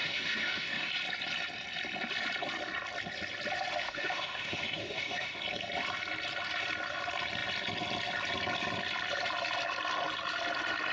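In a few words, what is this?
pouring water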